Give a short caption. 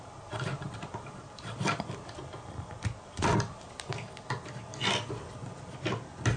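K'nex plastic rods and connectors clicking and snapping together, with pieces rubbing and tapping on a wooden tabletop: faint, irregular clicks and short scrapes.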